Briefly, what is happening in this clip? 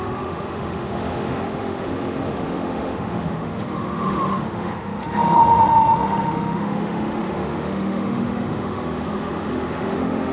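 Rental race kart's motor running continuously at racing speed, its whine rising and falling as the kart speeds up and slows through the corners. There are several louder swells.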